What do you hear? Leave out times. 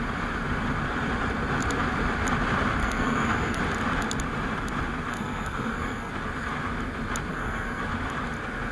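Motorcycle riding steadily at road speed: wind rushing over the microphone and tyre and road noise, with the engine running underneath.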